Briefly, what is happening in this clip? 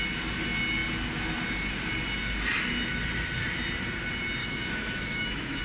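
4-axis rotary CNC router running, its spindle giving a steady high whine while the bit mills a foam block.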